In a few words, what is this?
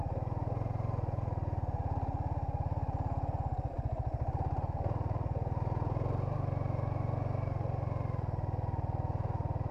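motorcycle engine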